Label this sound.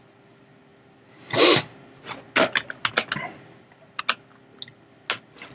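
computer mouse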